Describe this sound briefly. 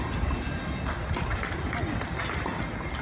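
Outdoor tennis-court ambience: a steady low rumble with faint distant voices and scattered short sharp taps.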